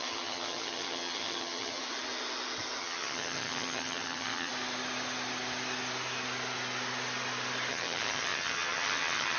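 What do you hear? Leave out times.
Two-stroke engine of a STIHL SR 5600 backpack mist blower running at high revs, with a loud rush of air and mist from the fogging nozzle.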